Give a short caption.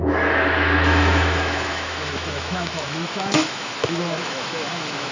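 Bow shot.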